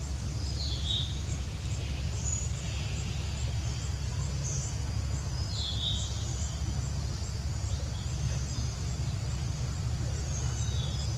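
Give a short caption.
Outdoor ambience.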